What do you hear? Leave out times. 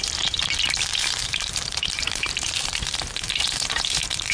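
Sausages sizzling in a griddle pan over a wood fire, a steady hiss with many sharp crackles and pops.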